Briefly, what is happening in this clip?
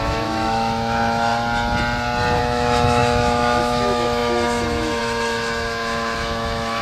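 Radio-controlled model airplane's motor and propeller droning in flight, its pitch drifting gently up and down as it manoeuvres.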